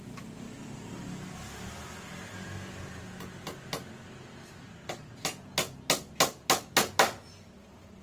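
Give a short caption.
Low motor rumble that gradually fades, with runs of sharp knocks.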